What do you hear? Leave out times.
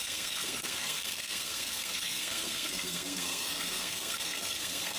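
Flour-coated white snapper fillets frying in hot oil in a cast-iron skillet: a steady sizzle with faint crackles.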